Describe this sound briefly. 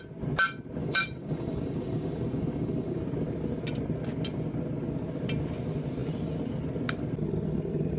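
Hammer blows on steel at an anvil.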